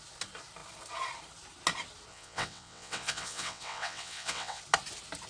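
Metal spatula clicking and scraping against a nonstick frying pan as it is worked under a pancake: a handful of sharp clicks, the loudest near the end, over a faint sizzle.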